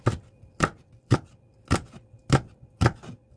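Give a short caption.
Chef's knife chopping red chili peppers on a wooden cutting board.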